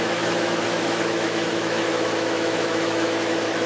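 Mountfield MC 380 LI cordless battery lawnmower's electric motor and blade running at a steady speed. It spins freely with no grass to cut, giving a steady tone over a rushing hiss.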